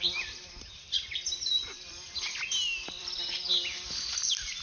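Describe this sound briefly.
Songbirds chirping and singing in woodland, short slurred notes repeating throughout, over footsteps and the rustle of walking through wet undergrowth.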